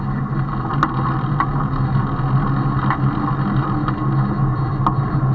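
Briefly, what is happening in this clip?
Mongoose Brutus fat-tire bicycle rolling on asphalt: a steady tyre hum and road noise.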